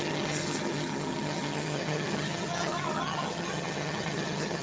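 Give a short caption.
MEMU train's horn sounding two long blasts as it approaches.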